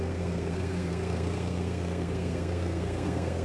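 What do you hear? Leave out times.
BMW S1000RR sport bike's inline-four engine running at a steady cruise, fitted with no exhaust end can, heard from on the bike with wind rush.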